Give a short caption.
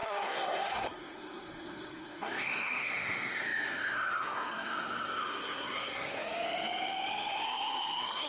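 Electric commuter train running through the station, its traction motor inverter whining in several gliding tones that mostly rise as it gathers speed, over rail noise.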